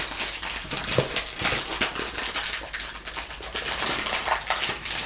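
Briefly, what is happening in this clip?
Plastic bag crinkling and rustling with irregular small crackles as a boxed USB cable in its clear plastic wrapping is handled and unwrapped.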